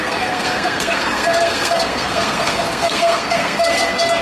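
Irregular light metallic tinkling at a single pitch, repeating every fraction of a second, with faint clicks.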